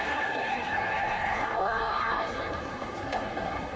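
Audience crowd noise with scattered voices calling out from the stands, a few drawn-out calls in the first half, over a low steady hum.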